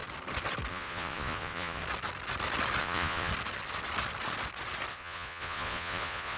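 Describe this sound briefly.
Loud, steady rush of wind and road noise from a car travelling at highway speed, the wind beating on the microphone.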